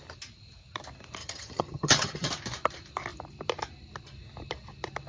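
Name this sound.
handling noise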